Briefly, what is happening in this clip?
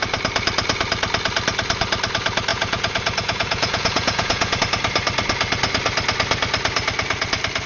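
Lombardini 505 cc single-cylinder diesel engine in a Dnepr motorcycle idling steadily, with a fast, even beat of diesel knock from its firing strokes.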